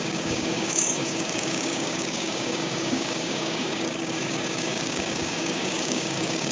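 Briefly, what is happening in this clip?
Halo hybrid fractional laser handpiece firing as it is glided under the eye: a steady high hiss with a fast flutter over a faint machine hum, cut by brief pauses a few times.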